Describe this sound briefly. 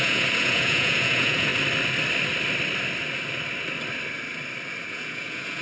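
Motorcycle riding at speed, heard from on board: a steady rush of wind over the microphone with the engine running underneath, its pitch rising a couple of times.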